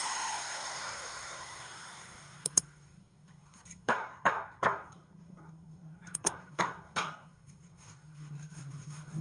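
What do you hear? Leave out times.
Handheld electric belt sander switched on.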